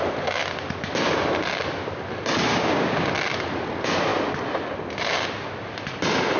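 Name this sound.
fireworks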